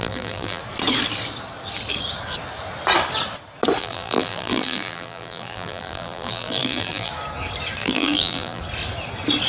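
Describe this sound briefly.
A metal spatula stirring and scraping roasting peanuts around a metal kadai: irregular scrapes and clinks of metal on the pan.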